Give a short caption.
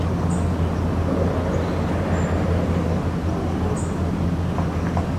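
Outdoor background sound: a steady low hum.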